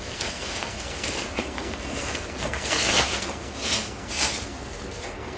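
Soft, intermittent rustling and scraping noises, about half a dozen short ones, with a short sharp click near the end.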